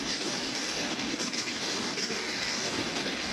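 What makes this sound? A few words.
freight train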